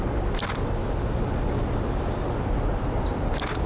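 Camera shutter clicking twice, about three seconds apart, each release a quick double click, over a faint steady background.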